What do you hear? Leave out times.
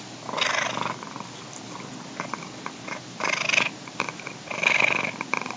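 Domestic tuxedo cat purring in about three short spells while it chews and suckles on a person's fingers, with small clicks of its mouth in between.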